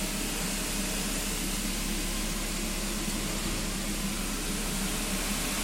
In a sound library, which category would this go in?
Sound effects > Other mechanisms, engines, machines